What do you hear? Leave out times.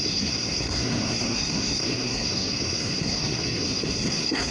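Steady night-time insect chorus, a continuous high-pitched trill, with a low steady hum underneath and a couple of faint clicks.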